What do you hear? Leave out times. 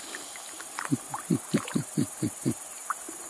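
Steady high-pitched chorus of insects chirring at the creek side.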